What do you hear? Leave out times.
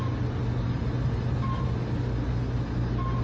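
Elevator car running between floors.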